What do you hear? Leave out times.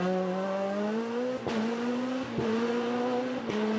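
Rally cars at full speed on a tarmac special stage, one after another. The engines rev hard through the gears, and the pitch sweeps down and up again as the cars brake, downshift and accelerate through the bends.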